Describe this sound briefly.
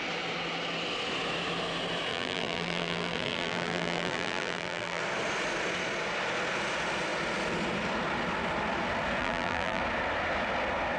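Boeing 747-400's four turbofan engines running as the jet comes over on short final, with a steady jet noise.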